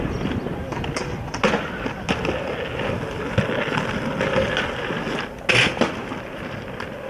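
Skateboard landing with a sharp clack, then its wheels rolling on concrete with scattered ticks. Two more loud clacks come close together about five and a half seconds in.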